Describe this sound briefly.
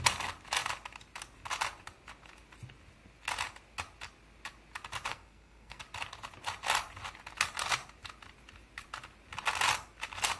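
Plastic Crazy 3x3 Plus Mars twisty-puzzle cube being turned by hand: quick runs of clicks as the layers snap round, broken by short pauses.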